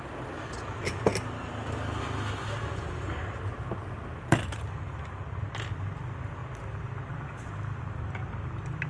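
Small sharp metal clicks of pliers and a pin working on a metal watch bracelet while a link is taken out, the loudest about halfway through, over a steady low hum.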